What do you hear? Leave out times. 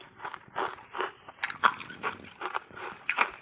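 Close-miked biting and chewing of a block of purple reshaped ice coated in matcha powder.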